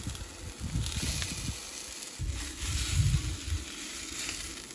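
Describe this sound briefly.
Whitefish fillets sizzling in a hot cast-iron skillet just after lemon juice is squeezed over them.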